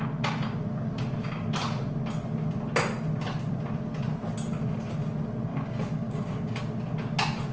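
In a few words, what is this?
bench assembly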